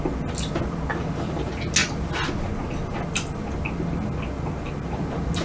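Close-up eating sounds while eating soft ice cream from a wooden spoon: a scatter of short, sharp mouth clicks and smacks at uneven intervals, the loudest about one and a half seconds in.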